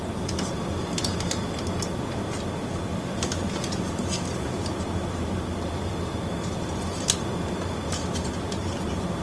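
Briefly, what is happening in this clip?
Small, irregular clicks and ticks of the metal and plastic parts of a 00 gauge model locomotive chassis being handled and picked at by hand.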